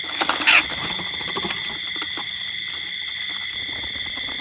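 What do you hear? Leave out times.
Steady high-pitched drone of insects at several unchanging pitches.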